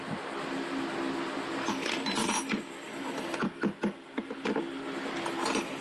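Metal parts and hand tools clinking and knocking together on a workbench: a string of sharp clinks and taps, most of them from about two seconds in to near the end, over a steady hum.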